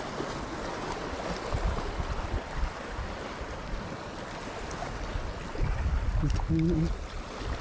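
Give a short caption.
Sea washing and lapping against shoreline rocks.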